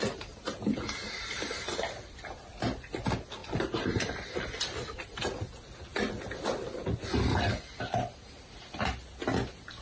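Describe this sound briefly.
Basset hound nosing at a wire basket on a wooden shelf: faint, irregular small clicks and light knocks.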